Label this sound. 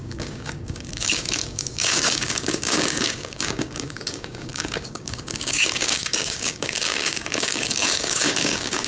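foil wrapper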